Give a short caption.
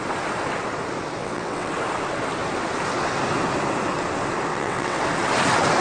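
Small waves breaking and washing up on a sandy beach.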